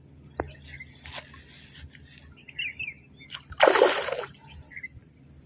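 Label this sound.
fish splashing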